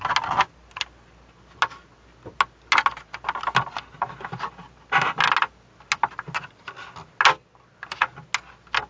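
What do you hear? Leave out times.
Hard plastic model-kit hull parts being handled and test-fitted: irregular sharp clicks and short scrapes as the pieces knock, slide and press against each other.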